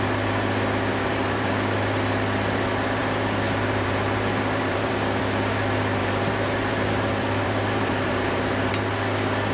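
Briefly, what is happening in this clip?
Old circular sawmill's power unit and belt drive running steadily at an even speed, a constant engine drone with no log in the cut while the log is set on the carriage.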